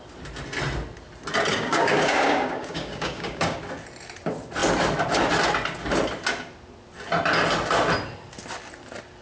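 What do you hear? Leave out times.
Irregular knocks, clanks and scrapes from hand tools and sheet metal being handled during body-panel work, over a faint steady hum.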